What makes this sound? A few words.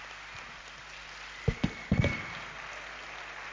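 knocks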